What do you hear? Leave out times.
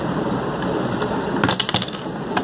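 Clicks and cracks of the plastic torch housing as hands pry its halves apart.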